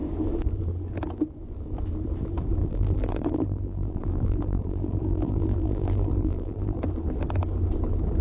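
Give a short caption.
Steady rumble of wind on the microphone and road-bike tyres rolling at racing speed on the track surface, with a few sharp clicks.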